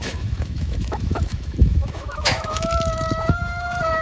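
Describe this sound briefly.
Hens feeding and clucking, with scattered light ticks of pecking.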